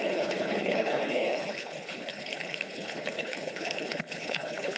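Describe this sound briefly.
Muffled rush and gurgle of water against an underwater camera housing, with low rumbling bumps in the first part.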